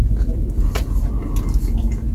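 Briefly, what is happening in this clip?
A person biting into and chewing a meatball sub.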